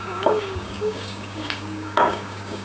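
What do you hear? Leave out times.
Wooden rolling pin rolling out thin dough on a floured countertop, with a few sharp knocks as it bumps the counter.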